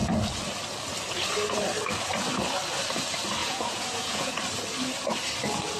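Chopped vegetables sizzling in oil in a nonstick pot, with a steady hiss. A wooden spatula stirs them, knocking and scraping against the pan every so often.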